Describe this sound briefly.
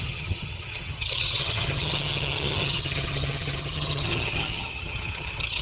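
Kubota tractor's diesel engine running loud through its vertical exhaust stack while it dozes soil with a front blade.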